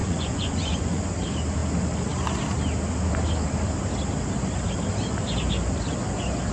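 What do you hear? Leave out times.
Outdoor ambience.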